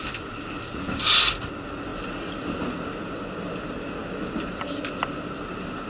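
Inside a moving KiHa 85 diesel railcar: a steady running rumble with a faint steady whine and a few light clicks and rattles. A brief loud rush of noise comes about a second in.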